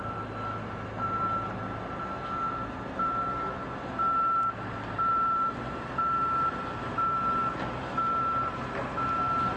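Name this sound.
back-up alarm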